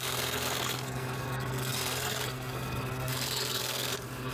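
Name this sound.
woodworking machine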